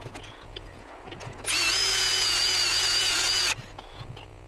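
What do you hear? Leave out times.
Small high-speed drill spindle on a lathe toolpost drilling radial holes in a metal part.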